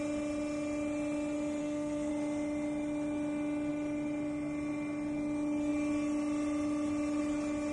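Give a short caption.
Kuangan ZWY-60/22L crawler mucking loader running while it digs, its power unit giving a loud, unchanging hum with one strong pitch and higher overtones.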